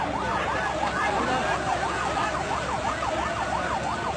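Emergency vehicle siren on a fast rising-and-falling yelp, about three sweeps a second, over the noise of a large crowd.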